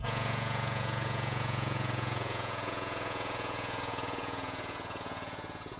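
Lawn mower engine running loud and rough while its carburetor adjustment screw is turned, detuned on purpose to run rich and ragged. A loud thump right at the start, then the engine runs harsh and steady before easing down to a quieter, lumpier idle near the end.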